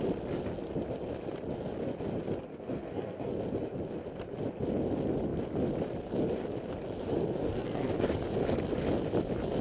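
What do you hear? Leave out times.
Wind rushing over a helmet camera's microphone while a downhill mountain bike rolls fast down a dirt fire road. Under it, the tyres run over loose dirt and gravel, with scattered small clicks and rattles from the bike.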